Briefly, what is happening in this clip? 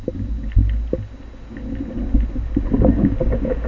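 Underwater noise picked up by a speargun-mounted camera.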